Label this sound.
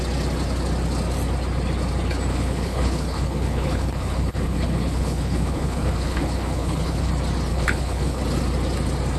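forklift engine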